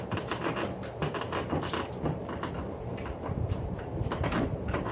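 Hands pressing and rubbing along a stainless steel bumper guard taped onto a car's rear bumper, with scattered faint taps and scuffs.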